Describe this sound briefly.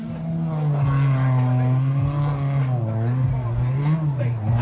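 Open-wheel single-seater race car's engine revving hard while the car slides and spins, its pitch climbing and dropping again and again.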